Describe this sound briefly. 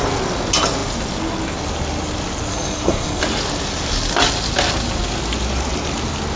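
Sausages sizzling on a gas barbecue grill, a steady hiss with a few sharp clicks as they are turned with tongs.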